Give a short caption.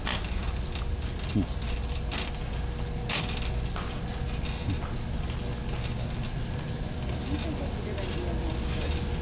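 Shopping cart pushed across a store floor, a steady low rumble from its wheels and frame.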